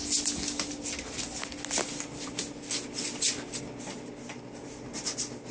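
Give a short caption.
Standard poodle puppies nursing from their standing mother.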